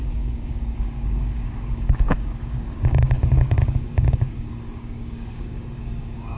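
Wind buffeting the camera microphone during a parasail ride, a steady low rumble. A sharp knock a little over one and a half seconds in and a cluster of knocks and rattles from about two and a half to four seconds in, as the camera is turned and handled.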